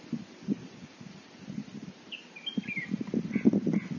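A small bird calls a few short, quick chirps starting about halfway in, over low knocks and rustling close by that grow louder near the end.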